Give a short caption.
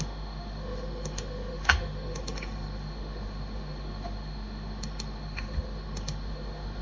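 Scattered, irregular clicks of a computer keyboard and mouse, a few at a time with gaps between, over a steady background hum.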